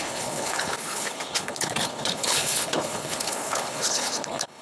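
Keys jangling and clicking in a door lock as the door is unlocked and opened: a run of short sharp clicks and rattles, thickest in the middle, stopping suddenly near the end.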